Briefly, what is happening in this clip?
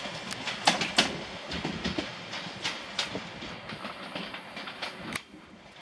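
Stadler Flirt electric multiple unit rolling through the station, its wheels clicking rapidly and unevenly over rail joints and points.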